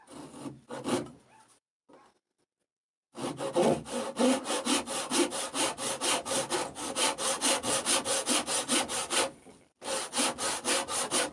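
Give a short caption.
Hand saw crosscutting a hardwood post along a knifed line, cutting a joint shoulder. It goes in runs of quick, even push-pull strokes with short pauses between.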